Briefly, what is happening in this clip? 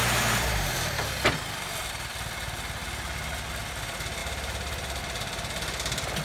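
International Dresser TD8E crawler dozer's diesel engine running under the operator's hand, its speed falling away and climbing back several times as the machine is moved.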